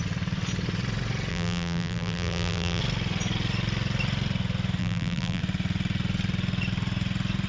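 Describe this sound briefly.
Small quad-bike (ATV) engine running steadily and low-pitched.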